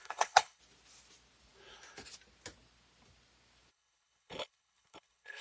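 A couple of short, light clicks about half a second in as the EVVA MCS lock cylinder is handled and set into a plastic parts tray, a few fainter ticks after, then near silence. A soft breathy noise comes in near the end.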